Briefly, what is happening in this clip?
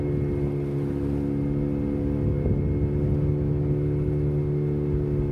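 Small fishing boat's engine running steadily at an even pitch.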